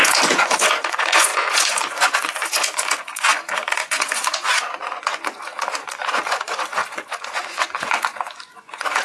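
Thin clear plastic blister tray crackling and clicking as an action figure is pried out of its moulded slot. The crackling is dense for the first half, then thins to scattered clicks.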